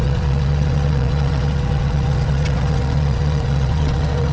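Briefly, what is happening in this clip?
Yanmar tractor's diesel engine running steadily.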